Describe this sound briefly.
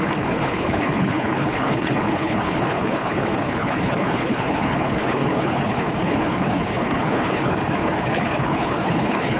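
Semi truck under way, heard from inside the cab: a steady engine drone mixed with tyre hiss on wet pavement.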